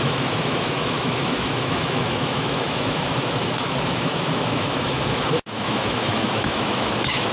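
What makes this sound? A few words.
rushing noise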